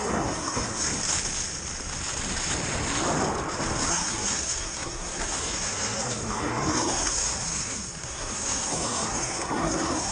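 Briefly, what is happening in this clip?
Wind rushing over an action camera's microphone, with skis hissing and scraping on packed snow during a downhill run.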